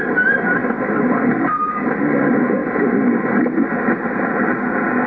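Yaesu HF transceiver's speaker receiving single sideband: steady band noise and hiss, cut off above the voice range, with faint garbled voices under it. A wavering heterodyne whistle sounds in the first second, and a short steady tone about two seconds in.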